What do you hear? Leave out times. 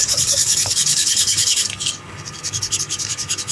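Brown felt-tip sketch pen scribbling on paper to colour in a tree trunk, in quick back-and-forth scratchy strokes.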